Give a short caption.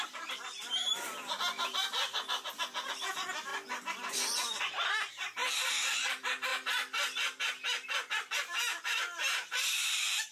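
Amazon parrots giving a rapid, cackling laugh-like call in long runs of quick pulses, broken by loud harsh screeches, the parrots' evil laugh.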